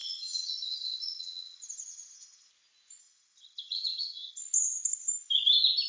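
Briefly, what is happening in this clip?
Songbird singing outdoors.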